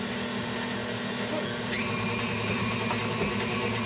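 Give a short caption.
KitchenAid stand mixer switching on and running steadily, beating sugar with a butter substitute in its steel bowl.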